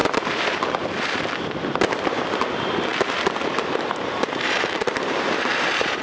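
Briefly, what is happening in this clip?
Fireworks going off without pause: a dense, continuous run of cracks and bangs, with louder reports standing out here and there.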